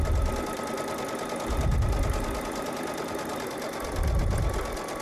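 Baby Lock Solaris sewing machine stitching a 1/4-inch piecing seam through layered cotton fabric with a steady running hum. Three short low rumbles come about two seconds apart.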